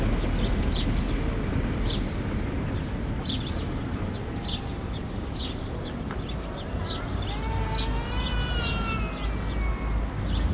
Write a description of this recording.
*Listen with headphones for best acoustic results. A busy atmosphere with regular traffic of all kinds and bird life. New textures are formed as wheels ride on cobble stones on the main transit road. The space colors low frequencies and can be reverberant with time. Major city arrivals and transits take place here. Stereo field is vivid and easily distinguishable. Recording and monitoring gear: Zoom F4 Field Recorder, LOM MikroUsi Pro, Beyerdynamic DT 770 PRO/ DT 1990 PRO.